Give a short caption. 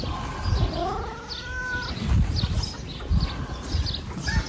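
Farmyard animal calls: roosters crowing and chickens clucking at intervals, with a domestic cat meowing now and then.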